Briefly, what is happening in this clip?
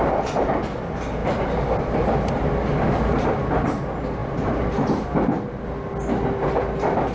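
Train running along the line, heard from inside the passenger car: steady running noise from wheels on rail, with irregular clicks and clacks over the track.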